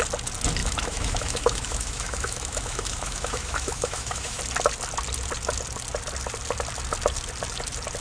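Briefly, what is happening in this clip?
Water pouring and trickling steadily into a small garden pond, with many small splashes and drips over a low rumble.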